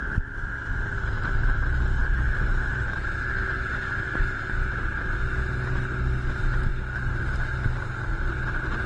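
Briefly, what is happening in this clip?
Bass boat running at speed across a lake: a steady rush of wind and water over a side-mounted camera, with the Mercury outboard's drone underneath.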